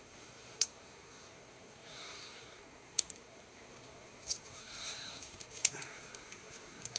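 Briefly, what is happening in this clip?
Small plastic clicks and light handling from fingers working a LiPo balance plug's plastic housing, pressing its retention tab to slide a wire's crimped pin out. The clicks are faint and scattered.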